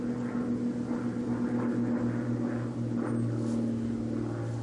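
Steady engine drone: a low hum with a higher tone above it, the upper tone shifting slightly in pitch about three and a half seconds in.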